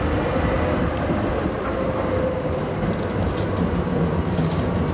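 Grenoble TFS tram passing close by: a steady low rumble of its running gear on the rails, with a faint whine.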